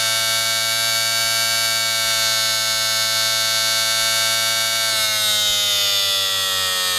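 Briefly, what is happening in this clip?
Homemade six-port siren made from a VCR video head drum, spun by a hard disk drive motor.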